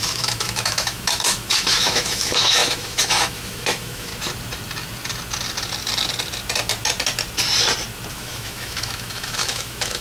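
Scissors cutting through a paper recipe card: crisp snips and the rasp of the blades sliding through the paper, in irregular runs of cuts with short pauses between them.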